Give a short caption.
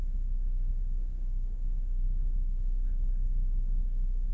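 Steady low electric hum with a faint higher whine above it, heard through a phone's speaker, with a couple of faint ticks.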